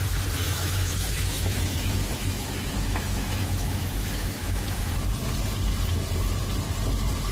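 Eggplant slices and mushrooms sizzling in oil in a frying pan: a steady hiss with a few faint crackles.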